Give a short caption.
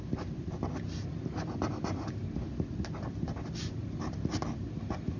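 Felt-tip pen scratching across paper in many short strokes as letters are written by hand, over a low steady hum.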